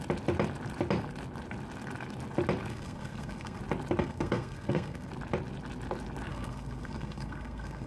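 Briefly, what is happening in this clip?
Pot of mung bean soup at a boil, bubbling steadily.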